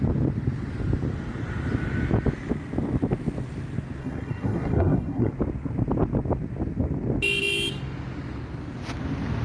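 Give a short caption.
Street traffic heard from a moving vehicle: a steady engine and road rumble.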